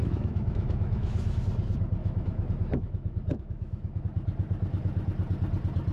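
Small fishing boat's engine running steadily with an even, fast low thudding beat. Two sharp knocks about half a second apart near the middle.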